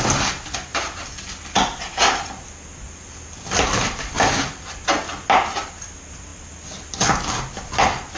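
A large kitchen knife cutting through a whole pineapple on a cutting board: a series of irregular crunching strokes, roughly a second apart, as the blade works through the tough, spiky rind.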